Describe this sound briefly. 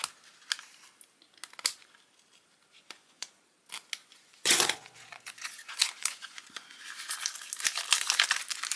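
A few sharp snips of scissors at the wrapping of a small cardboard box.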